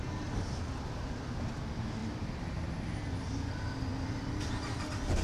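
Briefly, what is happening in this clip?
1972 Dodge Challenger's V8 idling steadily with a low rumble, heard from the front grille.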